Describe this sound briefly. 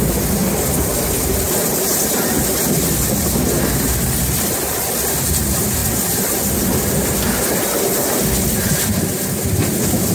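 Metre-gauge steam tank locomotive 99 7245 running along the track, heard close up from the front of the engine: a steady low rumble of wheels and running gear on the rails.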